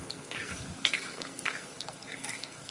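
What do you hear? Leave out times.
Scattered soft crackles and clicks of macaques moving over dry leaves and sandy ground.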